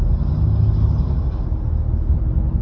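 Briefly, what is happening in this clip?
Low, steady engine rumble, like a vehicle running.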